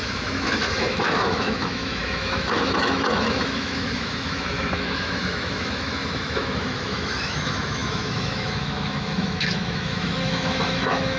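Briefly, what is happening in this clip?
Hitachi hydraulic excavator's diesel engine running steadily under load while digging, with several sharp knocks and clanks spread through.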